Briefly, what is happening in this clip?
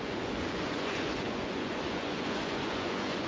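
Surf breaking on the beach with strong wind buffeting the microphone: a steady, even rushing noise.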